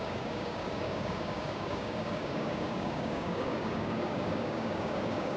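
Large Lennox commercial packaged HVAC units running: a steady, noisy rush of fan air with a faint steady hum underneath.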